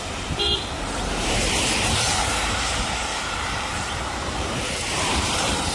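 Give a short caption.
Motor vehicles passing on a wet road.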